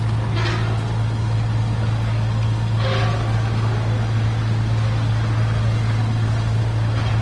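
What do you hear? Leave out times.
Steady low engine drone that holds an even pitch throughout, with a few faint brief sounds over it.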